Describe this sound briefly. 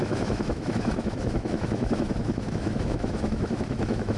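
Helicopter hovering low overhead: a steady, rapid beat of the rotor blades over a constant engine hum, holding level without pause.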